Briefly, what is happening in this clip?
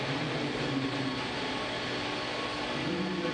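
A 1:5 scale Vario Bell 430 radio-controlled helicopter flying, its rotors and drive making a steady drone with a low hum that wavers slightly as it manoeuvres.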